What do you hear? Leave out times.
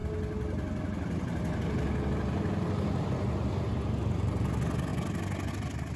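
CC 201 diesel-electric locomotive's GE V8 diesel engine working hard as it pulls through.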